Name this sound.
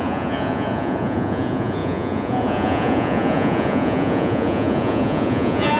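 curling stone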